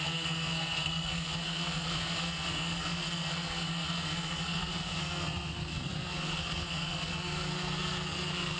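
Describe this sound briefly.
Quadcopter's electric motors and propellers heard from the craft's own onboard camera as it lifts off and climbs: a loud, steady buzz with a high whine.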